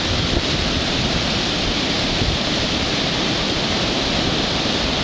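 Rough surf breaking and washing up the beach, a steady rushing of water and foam, with wind buffeting the microphone in a ragged low rumble.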